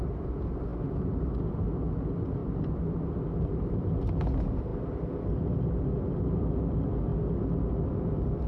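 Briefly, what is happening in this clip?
Car cabin road noise: a steady low rumble from tyres and engine while driving, with a faint steady whine and four brief knocks as the wheels go over cracked, patched pavement.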